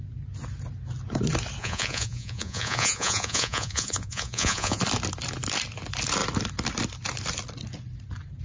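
Shiny foil wrapper of a Panini Chronicles football card pack being torn open and crinkled by hand: a run of sharp crackles and rips that starts about a second in and stops about seven and a half seconds in.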